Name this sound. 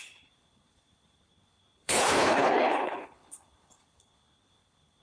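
rifle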